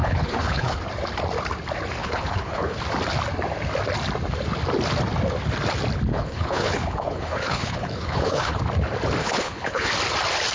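Footsteps wading and splashing through shin-deep floodwater among grass, an irregular swish every half second or so, with wind noise on the microphone.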